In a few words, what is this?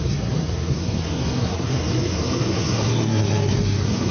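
motorcycle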